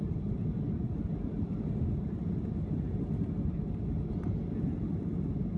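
Steady low rumble of a Boeing 737-800's CFM56-7B engines and rushing air, heard from inside the passenger cabin during the climb after takeoff.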